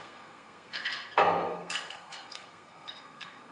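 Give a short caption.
A rifle scope and its metal mounting rings and screws handled and taken apart on a table: irregular clicks, small metal rattles and scrapes.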